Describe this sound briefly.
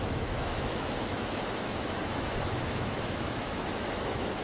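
Heavy storm surf breaking on a beach, a steady wash of noise.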